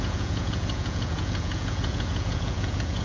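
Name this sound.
car engine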